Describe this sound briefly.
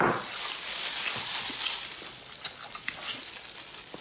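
Close-up eating sounds: chewing and tearing meat from spice-crusted grilled ribs, with plastic food gloves crinkling and irregular wet clicks and crackles.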